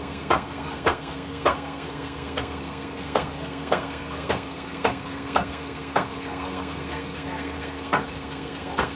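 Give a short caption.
Steady hum of a motor-driven wood lathe, with a dry rubbing, sizzling noise as colour is pressed onto the spinning wooden cot leg.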